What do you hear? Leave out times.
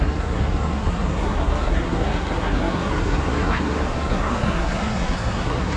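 Emergency vehicle siren wailing.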